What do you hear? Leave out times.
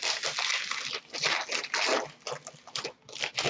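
Hockey trading card packaging being torn open and crinkled by hand.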